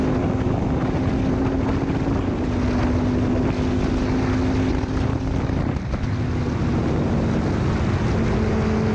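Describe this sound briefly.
Aprilia Tuono 1000R's V-twin engine running steadily at cruising speed, with wind rushing over the microphone.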